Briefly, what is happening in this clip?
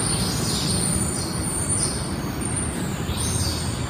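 An R142 subway train standing at the platform with a steady low hum, while birds chirp over it in repeated short calls.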